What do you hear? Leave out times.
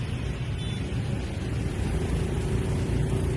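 Dense motor-scooter traffic.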